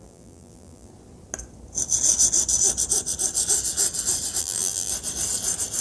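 Near quiet at first, then a light click, then a straight razor's steel blade scraped in quick strokes across an Atoma 600 diamond plate, a scratchy high hiss lasting about four seconds before it stops. The strokes round off the blade's tip to grind out a dent at the nose.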